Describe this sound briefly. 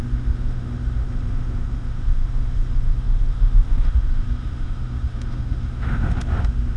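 Steady low rumble of wind on the action camera's microphone during a parasail ride.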